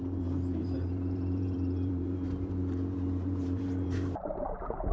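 A boat's outboard motor idles with a steady low hum, with faint bird chirps above it. About four seconds in the hum stops abruptly and a brief, louder rough noise follows.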